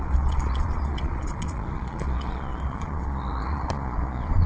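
Wind buffeting the microphone in a fresh breeze, an uneven low rumble over a faint steady hiss, with a gust swelling louder near the end.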